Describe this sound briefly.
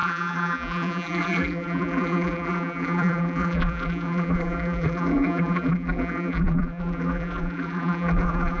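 Motocross dirt bike engine running hard around a dirt track, heard from on the bike. The pitch rises and falls repeatedly as the rider accelerates and backs off through corners and straights.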